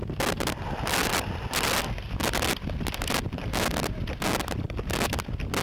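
Wind buffeting the microphone of a camera carried by a skater skating at speed, with irregular loud rasping bursts throughout.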